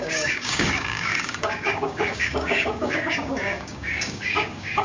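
Chickens calling in a steady run of short, repeated clucks and squawks.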